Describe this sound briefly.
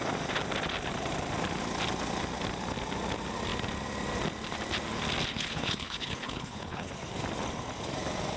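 Onboard sound of a 200cc Honda rental kart at race pace: its single-cylinder four-stroke engine revving up and down through the corners, loud and rasping under a heavy rushing noise.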